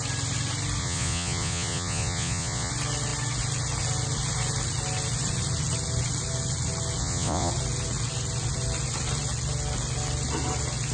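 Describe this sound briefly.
Garlic sauce of soy sauce, honey and brown sugar sizzling in a frying pan: a steady hiss.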